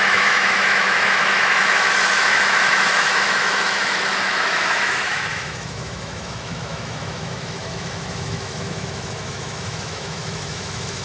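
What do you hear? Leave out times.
Claas Lexion 760 TerraTrac combine harvesting protein peas. Close up, there is a loud, even hiss of straw and chaff sprayed out behind the machine over its engine.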